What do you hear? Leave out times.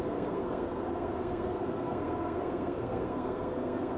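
Sany SW405K wheel loader's diesel engine idling, a continuous even hum.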